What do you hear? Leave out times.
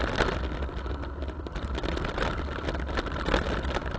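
Steady rushing noise of a bicycle ride on a gravel track: wind buffeting the camera microphone over the rumble of tyres rolling on gravel.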